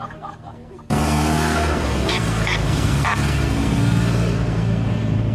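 Police escort motorcycles passing close by. The engine noise jumps up suddenly about half a second in, with three short high blips in the middle, and fades slowly near the end.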